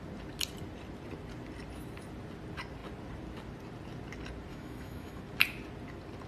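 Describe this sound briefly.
A person eating noodles quietly, chewing.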